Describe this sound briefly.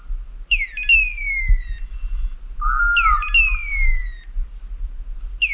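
Beeper collars on two English setters sounding in point mode.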